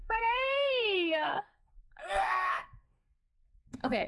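A woman's long wordless vocal exclamation, its pitch rising slightly and then falling away. About two seconds in comes a shorter, breathier second vocal sound.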